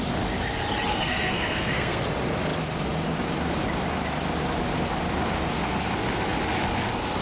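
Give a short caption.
Honda GX200 single-cylinder four-stroke kart engine running under racing load, its pitch rising and falling as the kart accelerates and slows through corners.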